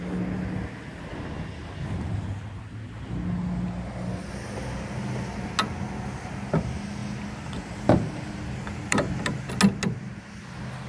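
Metal clamp levers on a truck ladder rack clacking as they are worked by hand: a few sharp clicks in the second half, then a quick cluster of them, over a steady low hum.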